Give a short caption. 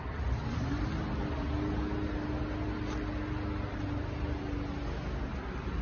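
Engine noise: a steady low rumble.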